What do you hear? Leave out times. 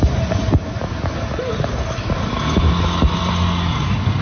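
Small motorcycle engine riding past.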